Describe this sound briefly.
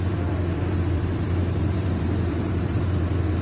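Fishing boat's engine running steadily under power, a deep continuous hum, with the rushing water of the boat's churning wake over it.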